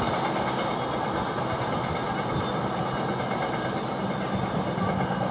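Freight train of hopper wagons rolling away along the track: a steady noise of wagon wheels on the rails.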